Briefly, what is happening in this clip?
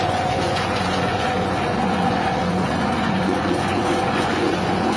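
Cassava grinding machine running steadily, driven by a small petrol engine, while cassava roots are fed in and shredded, with faint irregular crackles of the chopping over the engine.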